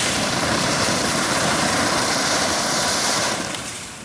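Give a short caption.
Black Cat Demo Derby consumer fireworks cake firing, a dense continuous crackling of many tiny rapid pops from crackling stars.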